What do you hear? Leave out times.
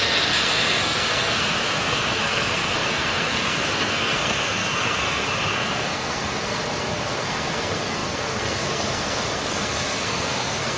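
E5 and E6 series Shinkansen coupled train rolling slowly into the platform, getting louder as it comes closer, with a whine that falls in pitch as it slows.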